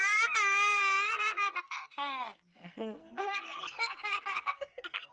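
A small child's long, loud, high-pitched squeal that rises slightly in pitch, breaking after about a second and a half into bursts of giggling laughter.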